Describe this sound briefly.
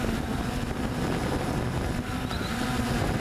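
Storm X3 drone's electric motors and propellers humming in flight, heard from the camera on board.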